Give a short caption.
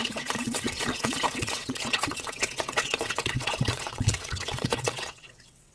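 Distilled malt vinegar poured from a bottle into a plastic tub.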